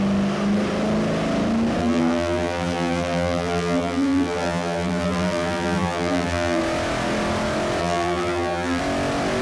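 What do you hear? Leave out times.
461 cubic-inch Pontiac stroker V8 with a hydraulic roller camshaft running on an engine dynamometer. It holds a steady speed around 2,000 rpm for about half the time.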